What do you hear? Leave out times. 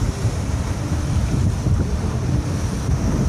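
Sea waves washing and breaking over rock boulders, with strong wind buffeting the microphone.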